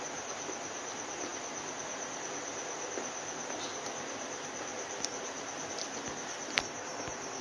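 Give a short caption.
Insects trilling: one steady, high-pitched trill over an even background hiss, with a few light clicks scattered through.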